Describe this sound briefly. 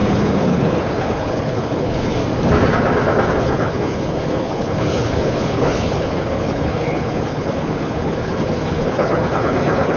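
Bus cabin noise on the move: a steady engine drone and road noise, with short rattles and knocks from the body and fittings.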